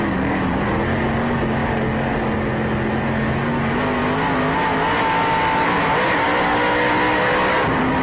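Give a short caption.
Dirt late model race car's V8 engine at racing speed, heard from inside the car.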